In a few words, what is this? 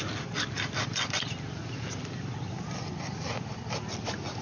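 fish scaling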